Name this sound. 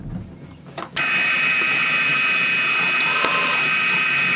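power tool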